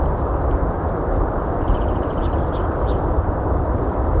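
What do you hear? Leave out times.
Steady wind rumbling on the microphone, strongest in the low end.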